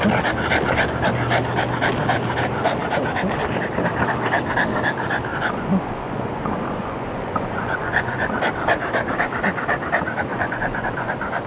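A dog panting in quick, steady breaths.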